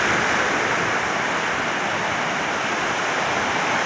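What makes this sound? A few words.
ocean waves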